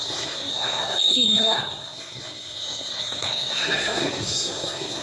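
Scattered voices of players and spectators, with one short, high whistle blast about a second in, typical of a referee's whistle.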